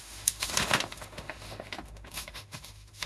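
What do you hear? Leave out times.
Scissors snipping through a brown paper mailer, with the stiff paper crinkling as it is handled.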